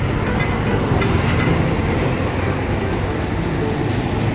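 Steady street traffic noise with a low engine rumble from passing vehicles.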